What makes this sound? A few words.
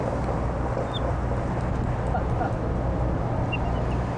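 ambient noise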